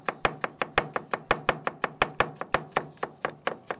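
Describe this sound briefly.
Knife slicing a cucumber on a plastic cutting board.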